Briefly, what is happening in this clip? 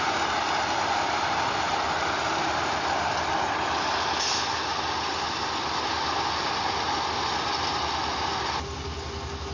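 Plasser & Theurer 08-32 U ballast tamping machine running.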